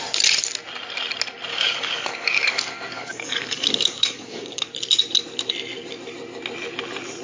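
Wooden toy trains clicking and clattering as they are handled and knocked together on wooden track. Sharp knocks come about half a second in, around four seconds in and just after five seconds in.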